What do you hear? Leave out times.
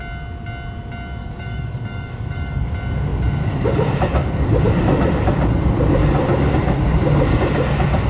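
Japanese level-crossing warning bell ringing its steady repeated kan-kan tone.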